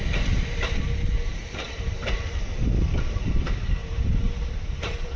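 JR East 701-series electric train running on the tracks: a low rumble with its wheels knocking over rail joints and points at irregular intervals, about nine times.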